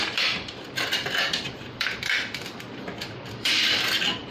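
Scattered knocks and clicks of an aluminium ladder's rails being fitted onto its wooden rungs and handled on a table. One louder, sharp knock with a short ring comes about three and a half seconds in.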